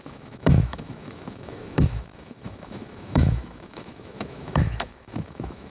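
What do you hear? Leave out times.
Rinaldi Calabria axe chopping into a rotted fallen log.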